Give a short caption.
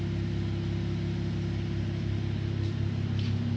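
Cadillac coupe engine idling steadily through a new ZZP aftermarket exhaust set to track mode, a low even drone with no revving.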